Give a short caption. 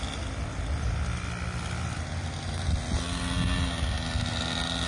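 Small kids' dirt bike engines buzzing as the children ride around.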